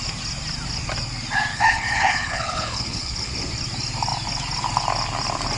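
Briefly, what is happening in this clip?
A rooster crowing in three bouts, over a steady high chirring of crickets.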